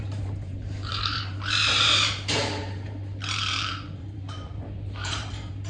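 Caique parrot giving a run of about five harsh screeching squawks, the longest and loudest about one and a half seconds in.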